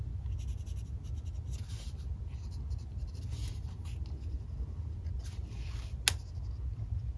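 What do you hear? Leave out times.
Pencil scratching on watercolour paper in faint, short strokes.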